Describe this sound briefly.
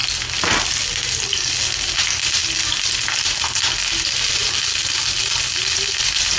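Lumpia (Filipino spring rolls) sizzling steadily as they fry in oil in a stainless steel skillet.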